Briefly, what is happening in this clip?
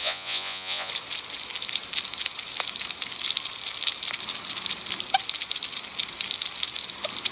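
Sugar gliders giving a steady stream of rapid, soft clicks with a few sharper ticks scattered through, the sound the uploader calls happy sugar glider sounds.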